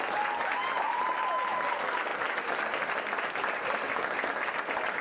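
Theatre audience applauding, the clapping dense and steady, with a voice whooping briefly about a second in.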